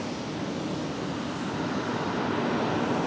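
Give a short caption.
Boeing 737-400's CFM56 turbofan engines running steadily at taxi power as the airliner rolls past, with a low steady hum under the engine noise.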